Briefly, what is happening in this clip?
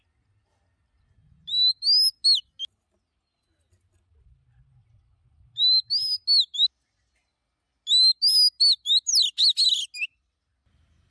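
Oriental magpie-robin singing.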